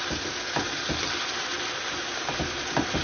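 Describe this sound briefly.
Chicken pieces and freshly added chopped tomatoes sizzling in hot oil in a frying pan, a steady hiss. A wooden spatula stirring them knocks and scrapes against the pan now and then.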